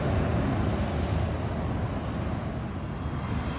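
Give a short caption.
Jet airliner engines passing low overhead.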